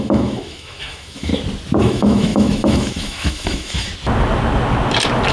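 Quick footsteps coming down carpeted stairs, about three thuds a second. Partway through a steady background hiss comes in, with one sharp click near the end.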